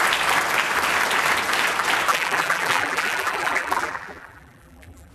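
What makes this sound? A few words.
applause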